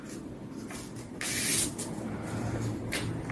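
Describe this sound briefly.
Origami paper being folded and creased by hand.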